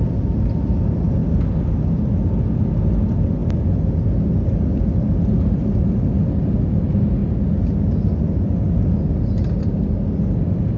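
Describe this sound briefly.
Inside a jet airliner's cabin during the takeoff roll: the engines running at high thrust with a loud, steady rumble, and a faint whine that slowly rises in pitch as the plane gathers speed down the runway.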